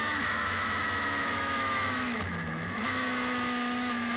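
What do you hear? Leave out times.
Suzuki Hayabusa motorcycle inline-four engine powering a race car, heard loud from the cockpit at high revs under way.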